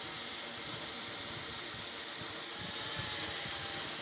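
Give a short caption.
Angle grinder with an abrasive disc grinding a steel hydraulic jack shaft as it turns in a lathe, a steady hissing grind over the running lathe.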